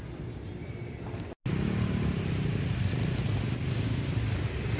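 Street traffic running past as a steady low rumble; it cuts out for an instant about one and a half seconds in, then comes back louder.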